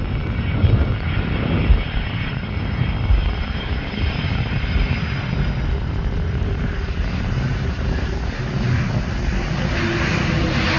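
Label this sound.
jet airliner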